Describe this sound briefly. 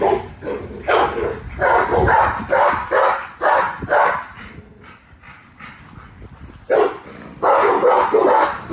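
American bully puppies barking and yipping in quick runs of short, sharp calls.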